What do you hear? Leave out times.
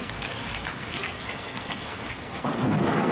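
Heavy rain falling steadily on puddles and wet ground.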